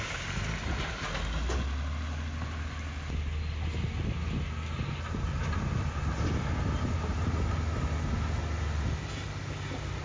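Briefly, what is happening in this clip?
Heavy diesel earthmoving machinery, a wheel loader and dump trucks, working. The engine note steps up and down several times.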